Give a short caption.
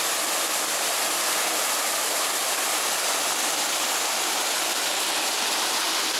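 Fountain jets splashing into a lake: a steady rushing of water that grows gradually louder.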